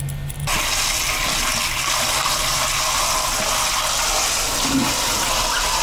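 Kitchen tap running into a plastic bowl as peeled potatoes are rubbed and rinsed in the water; the steady rush of water starts about half a second in.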